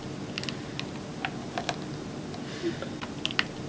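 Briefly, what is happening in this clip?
Thick kulfi mixture pouring in a thin stream into a silicone popsicle mold, heard as faint, irregular small clicks and plops.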